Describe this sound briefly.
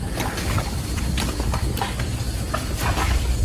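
Elephants plodding along a muddy trail.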